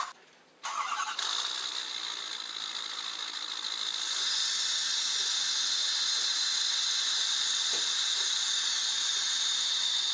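Ford 6.7 Power Stroke V8 turbodiesel in a 2011 F-250, running and heard at the tailpipe, with a steady high-pitched whine over the engine noise. The sound steps up in level about four seconds in.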